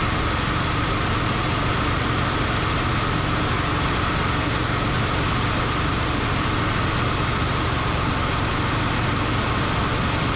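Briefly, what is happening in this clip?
Helicopter engine and rotor noise, loud and steady, with a strong low hum that does not change.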